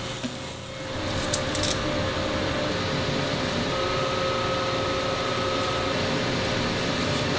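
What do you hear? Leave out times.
Steady hum of a UV curing chamber running.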